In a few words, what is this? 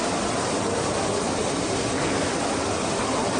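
deburring spindle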